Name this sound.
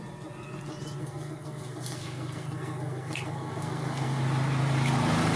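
vehicle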